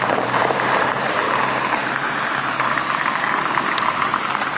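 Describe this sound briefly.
Steady rushing noise of wind on a handheld camera's microphone outdoors on a town street.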